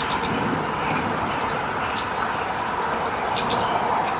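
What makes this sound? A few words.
insect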